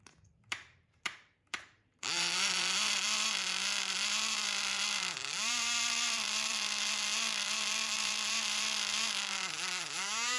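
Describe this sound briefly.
A 0.1 cc nano model diesel engine: a series of sharp clicks.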